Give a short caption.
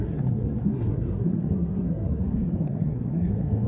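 Airbus A380 cabin noise in flight: a steady low rumble of airflow and engines heard from a passenger seat, with a few faint clicks.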